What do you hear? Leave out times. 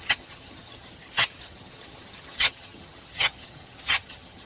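A dry scouring pad from a kitchen sponge being ripped into small pieces by hand.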